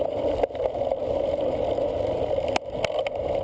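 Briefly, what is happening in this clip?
Cyclocross bike ridden fast over rough dirt and grass, heard through a camera mounted on the bike: a steady rushing noise of wind and tyres broken by frequent sharp knocks and rattles as the bike jolts over bumps.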